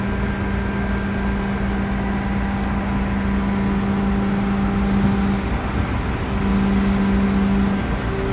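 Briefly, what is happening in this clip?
Kubota mini excavator's diesel engine running steadily under load as the machine hoists itself onto a flatbed truck with its boom and blade. A hydraulic hum comes in and drops out several times as the controls are worked.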